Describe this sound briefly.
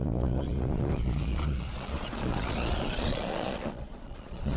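Traxxas Maxx V2 electric RC monster truck being driven hard, its motor and tyres surging in two runs of acceleration over a steady low rumble.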